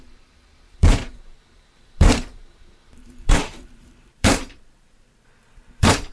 Banging a table
In the style of a Phoenix Wright/Ace Attorney character.
hard, banging, smacking, bang, loud, aggressive, hitting, hit, smack, whack, wood, table